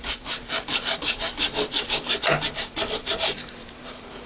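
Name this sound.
paintbrush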